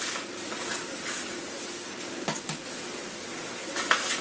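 A few faint, scattered clicks and taps of powder being scooped from a small paper packet into a plastic tray.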